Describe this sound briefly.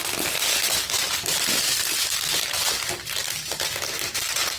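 Plastic bags crinkling and crackling as small zip bags of diamond painting drills and their packaging are handled, with many short sharp crackles.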